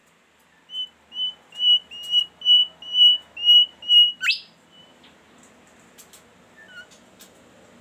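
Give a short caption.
A bimoli (golden whistler) singing repeatedly.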